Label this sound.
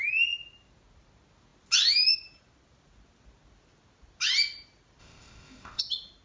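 canary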